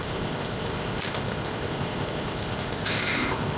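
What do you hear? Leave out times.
Steady hiss of a gas burner heating a pot of pasta in water, broken by sharp metallic clinks and knocks of kitchenware.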